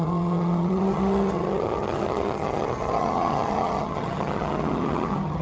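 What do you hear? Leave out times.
Race-prepared first-generation MINI Cooper's four-cylinder engine at racing speed, heard from inside the cockpit.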